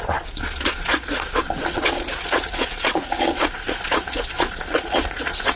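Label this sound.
chewing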